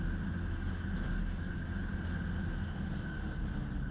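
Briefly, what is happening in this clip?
2008 Polaris Dragon Turbo snowmobile's turbocharged engine running under way, its pitch rising and falling with the throttle.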